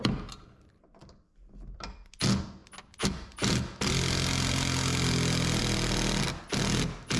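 Milwaukee M18 Fuel cordless impact driver driving a long structural wood screw through a steel bracket into the wall framing. It gives a few short bursts, then a steady run of about two and a half seconds, then short bursts near the end as the screw is snugged up.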